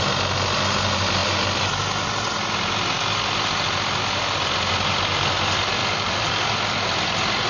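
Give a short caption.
Belarus tractor diesel engines running steadily under load as one tractor tows another, hauling a trolley loaded with sugarcane, by a chain.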